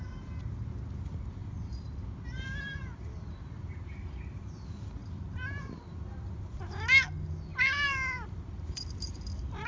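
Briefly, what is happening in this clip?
A kitten meowing over and over.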